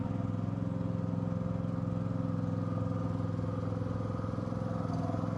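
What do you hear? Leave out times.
Small engine of a FORT Alien HY 5.2 tracked mini dumper running steadily while the machine is driven.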